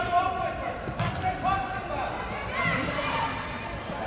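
Raised voices calling out during an indoor soccer game, echoing in a large hall, with a sharp knock about a second in.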